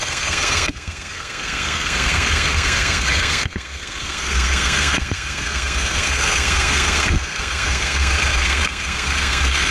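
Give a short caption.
Kart engine running at racing speed under heavy wind buffeting on an onboard camera.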